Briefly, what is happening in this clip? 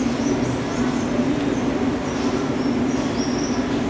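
Tropical rainforest ambience: a steady high-pitched insect whine with scattered short bird chirps over it and a low steady hum underneath.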